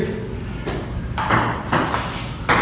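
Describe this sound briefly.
Table tennis rally.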